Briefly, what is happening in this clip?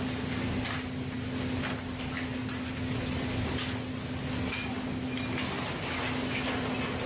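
Industrial belt conveyor machinery running, a steady hum over broad mechanical noise, with occasional short knocks of stones and rubble on the moving belt.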